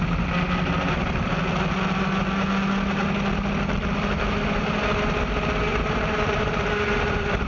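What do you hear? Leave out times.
Raket two-stroke kart engine running at full race revs, heard from onboard the kart.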